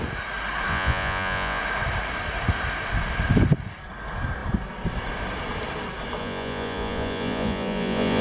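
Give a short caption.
ČD class 471 CityElefant double-deck electric multiple units running past.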